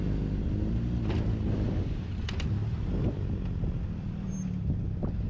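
Ford Ranger pickup's engine running steadily, with a few short clicks and knocks over it.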